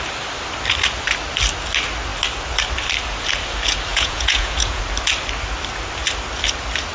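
Eurasian three-toed woodpecker pecking and chipping at pine bark while foraging for insects underneath: sharp, irregular taps, two or three a second, loudest and most frequent in the middle, thinning out towards the end.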